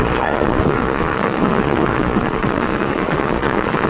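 Knobby mountain-bike tyres rolling over frozen, trampled snow: a steady crackle of many small crunches.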